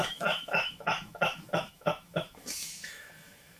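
A man laughing: a run of about nine short bursts, roughly three a second, dying away, then a breathy exhale about two and a half seconds in.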